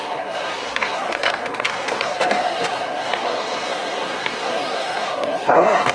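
Chrome vinyl wrap film being pressed and worked onto a plastic grille by hand: scattered small clicks and crackles, with a louder rub about five and a half seconds in, over a steady hum.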